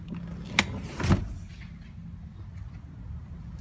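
Third-row seatback of a 2016 Nissan Pathfinder being released and folded: a few latch clicks, a sharp click just under a second in, then a thump as the seatback comes down just after.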